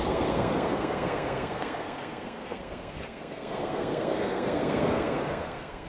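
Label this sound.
ocean waves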